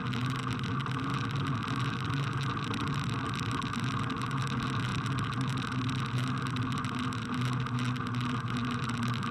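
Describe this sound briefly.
A bicycle being ridden over packed snow, heard through a camera fixed to the bike: a steady rolling noise with many small crackles.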